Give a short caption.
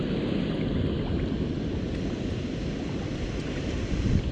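Wind buffeting the microphone.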